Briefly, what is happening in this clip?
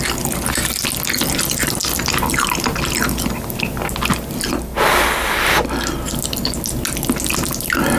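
Close-miked eating: wet chewing, lip smacks and mouth clicks from bites of spicy carbonara stir-fried ramen noodles and bulgogi.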